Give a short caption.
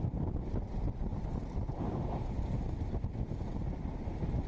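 Wind buffeting a helmet-mounted camera's microphone as a skydiver descends under a parachute: a steady, loud rumble that rises and falls in gusts.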